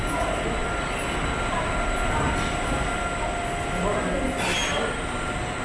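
Busy airport check-in hall ambience: a steady low mechanical drone with faint steady tones, under distant indistinct voices, with a brief rushing noise about five seconds in.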